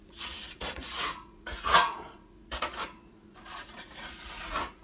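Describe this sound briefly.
Steel drywall trowel scraping across wet rapid-set joint compound on a ceiling, knocking down dabs of mud into flat plateaus for a knockdown texture.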